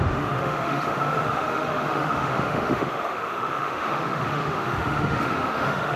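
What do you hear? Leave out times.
Jet noise from an Airbus A330-343's Rolls-Royce Trent 700 engines as the airliner rolls out on the runway after landing.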